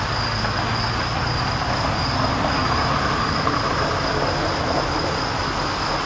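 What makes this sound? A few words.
insects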